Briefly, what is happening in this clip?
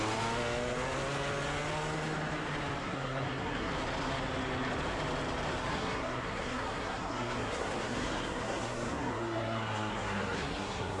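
Engine of a 125cc racing kart at full speed on track, its revs climbing and dropping again and again as it accelerates out of corners and brakes into the next.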